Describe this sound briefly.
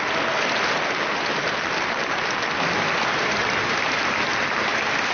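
Large concert-hall audience applauding, a dense, steady clapping of many hands.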